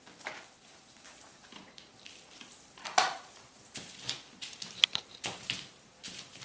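Kittens playing with a feather-and-tinsel wand toy: scattered light rustles, taps and clicks of the toy and small paws on the play mat. There is a sharper clack about three seconds in and another about five seconds in.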